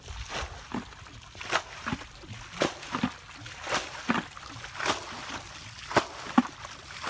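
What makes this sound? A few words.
water splashing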